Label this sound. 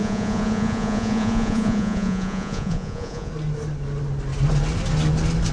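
car engine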